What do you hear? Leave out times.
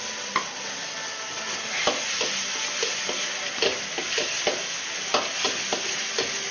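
Diced meat and sauce sizzling in hot oil in a wok, with a steady hiss.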